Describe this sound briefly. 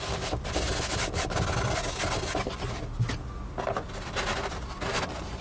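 Self-adhesive vinyl foil being peeled from its backing paper and rubbed down onto a foam boat hull.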